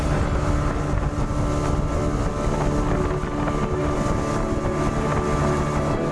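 Motorboat engine running steadily at speed, a constant drone, with wind buffeting the microphone.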